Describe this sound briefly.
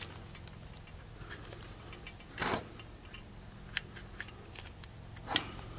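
Scattered small clicks and taps of hard parts being handled: an Autolite 4100 four-barrel carburetor body and its secondary diaphragm housing turned over in the hands and knocked lightly against each other and the bench.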